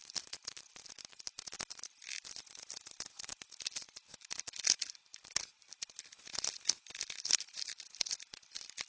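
Makeup palettes and small compacts being shuffled and stacked by hand in a plastic drawer: a steady run of light clicks, taps and scrapes as the cases knock and slide against each other.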